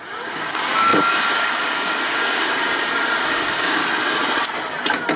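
Electric heat gun running: its fan spins up over about a second, then blows steadily with a faint whine while it shrinks black heat-shrink tubing over a crimped cable lug. It cuts off about four and a half seconds in.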